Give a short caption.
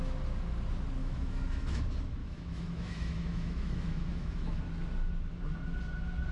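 Toronto Line 2 subway train heard from inside the car: the steady rumble and hum of the train in motion. A short run of three tones falls in pitch early on, with a sharp click among them.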